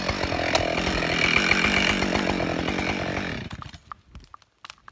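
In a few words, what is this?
chainsaw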